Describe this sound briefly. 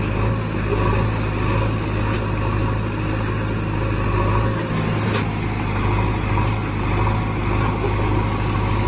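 Steady heavy diesel engine running sound, an engine sound track accompanying toy loader play rather than a real machine.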